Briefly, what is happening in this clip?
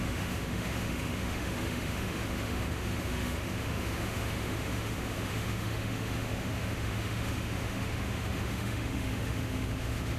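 Heard from inside a dump truck's cab: the diesel engine running steadily at highway speed, with a steady hiss of heavy rain and tyres on the wet road.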